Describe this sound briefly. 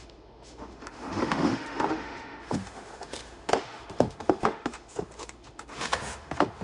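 Clear plastic sheeting crackling and rustling as it is handled, mixed with sharp knocks of cardboard beer cases.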